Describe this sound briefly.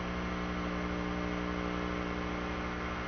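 Steady electrical mains hum, a buzz of several fixed tones, with a faint hiss beneath it.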